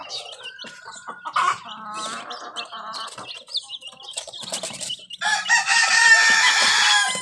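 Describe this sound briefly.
Backyard chickens clucking, with roosters crowing.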